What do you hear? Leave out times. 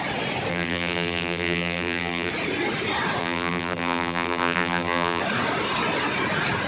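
Fast, swollen mountain river rushing through rapids over boulders: a steady, unbroken roar of whitewater.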